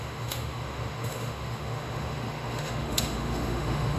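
A few faint, sharp clicks from eating and handling food, over a steady low hum; the loudest click comes near the end.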